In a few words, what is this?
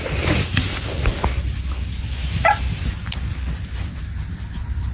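puppy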